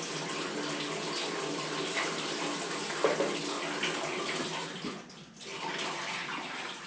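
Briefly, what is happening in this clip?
Water being poured from a container through a funnel into a compact tractor's engine cooling system to flush out the old coolant.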